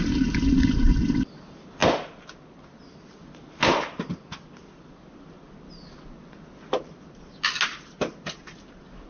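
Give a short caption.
Food sizzling in a cauldron, with a few sharp clinks separated by stretches of near silence; later a steady sizzling hiss sets in and grows louder.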